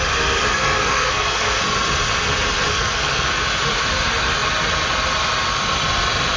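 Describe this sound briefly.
Belt grinder running with a steel blank cut from a truck spring pressed against the abrasive belt: a steady, loud grinding hiss over the motor's hum.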